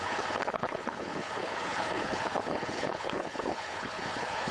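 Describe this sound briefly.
Bruce SGV-200 single-clamp hydraulic vibratory hammer running, vibrating a steel sheet pile down into the ground: a loud, steady mechanical drone with a held pitch over a dense rumble.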